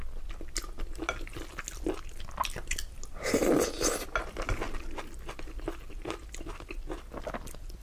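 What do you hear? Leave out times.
Close-miked chewing and wet mouth sounds of a person eating a soupy rice and noodle stew from a wooden spoon.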